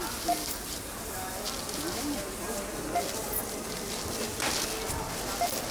Nova Gorica, Slovenija, Kulandija - Hvala, Nasvidenje, Dober Dan